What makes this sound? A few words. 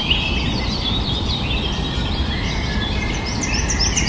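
bird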